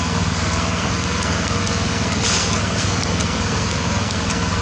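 Portable generator's small engine running steadily, an even low hum, with a few faint clicks and taps over it.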